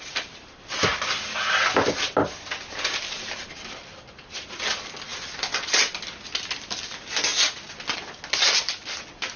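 Paper tape pulled from a roll, torn into strips and handled, heard as irregular rustling and crinkling with a few short rips, while a damp print is taped down to a board to dry flat.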